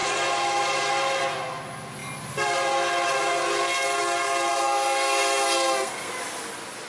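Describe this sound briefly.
Union Pacific SD70M's Nathan K3LA three-chime air horn sounding the grade-crossing signal: two long blasts, a short one.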